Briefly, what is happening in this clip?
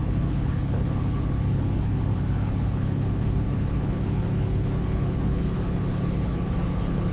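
Marex 310 motor boat under way, its Volvo Penta inboard diesel engine running steadily at just under 3,000 rpm cruising revs, heard from the helm as a constant drone.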